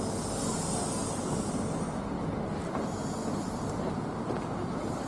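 Great Western Railway HST coaches rolling past on the line: a steady rumble of wheels on rail with a thin high hiss over it.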